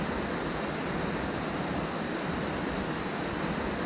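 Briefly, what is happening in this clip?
Waterfall pouring into a rocky gully: a steady, unbroken rush of falling water.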